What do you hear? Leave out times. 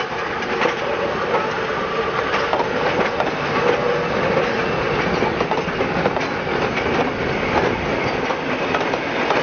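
Railway wagons and carriages of a mixed train rolling past, wheels clattering over the rail joints in a steady run of knocks and rattles, with a couple of brief wheel squeals.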